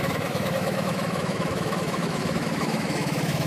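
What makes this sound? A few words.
go-kart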